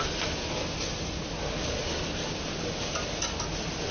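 Scattered light clicks and clinks of a tray denester's metal parts being handled by hand during adjustment, over a steady background hiss.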